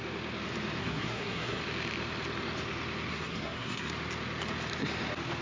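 Steady outdoor background noise: an even hiss with a low steady hum underneath and a small knock about four and a half seconds in.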